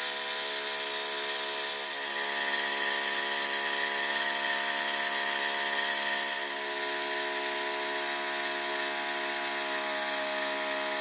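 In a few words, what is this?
water pump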